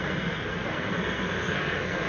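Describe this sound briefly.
SU45 diesel locomotive hauling a passenger express past, a steady engine drone.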